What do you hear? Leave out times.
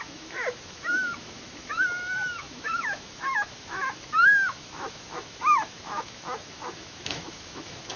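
Ten-day-old puppies squeaking and whimpering.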